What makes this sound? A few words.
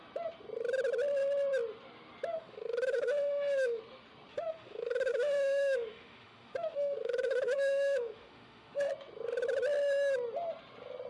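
dove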